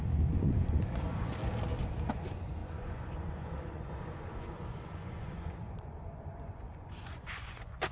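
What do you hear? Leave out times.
Car engine idling with a steady low hum, under rustling and a few clicks and knocks from handling around the door and rear seat, growing slightly fainter.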